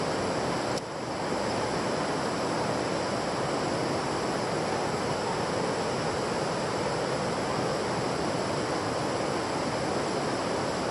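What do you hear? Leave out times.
Steady rush of river water flowing over a low causeway.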